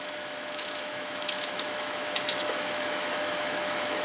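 Steady background hum with a faint steady tone, under light scattered clicks and rustles of hands arranging raw trout slices and shallot in a plastic tub.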